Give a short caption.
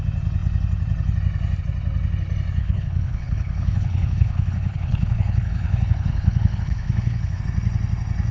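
Steam rack locomotive working.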